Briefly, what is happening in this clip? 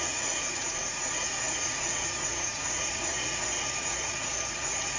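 Chinese mini lathe running steadily while a carbide-tipped multi-purpose drill in the tailstock bores into a spinning stone sphere, with a high whine over the machine noise.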